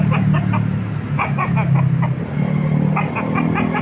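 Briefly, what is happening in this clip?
Bangkok fighting rooster clucking in short calls throughout.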